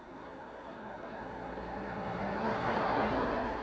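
A passing vehicle: a broad noise that swells to a peak about three seconds in, then starts to fade.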